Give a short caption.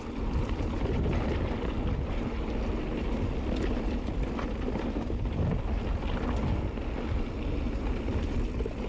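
Mountain bike riding a dirt trail: wind rushing over the microphone together with tyre noise and the rattle of the bike over bumps.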